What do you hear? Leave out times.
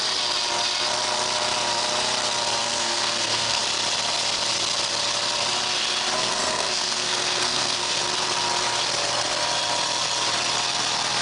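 Chainsaw running at high speed, cutting through an internal partition wall.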